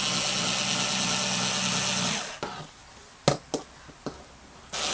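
Bosch IXO cordless screwdriver with its rotary cutter attachment, whirring steadily as it cuts through two layers of denim. The motor stops about two and a half seconds in, a few sharp knocks follow, and it starts whirring again near the end.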